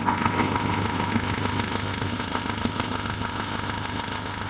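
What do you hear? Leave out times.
Peugeot Boxer III's four-cylinder common-rail diesel engine idling steadily with a fast, even clatter.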